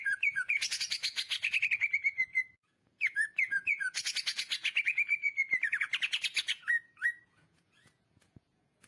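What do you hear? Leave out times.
Cucak ijo (leafbird) singing loudly in long phrases.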